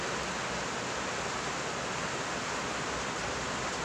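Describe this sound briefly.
Steady, even whooshing noise of an electric fan running, unchanging throughout.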